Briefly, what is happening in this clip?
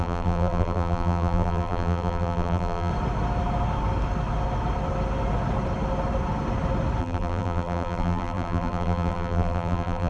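Train running along the track, heard from the front of the train.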